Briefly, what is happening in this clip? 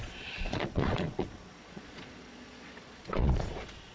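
Car door being opened from inside and pulled shut.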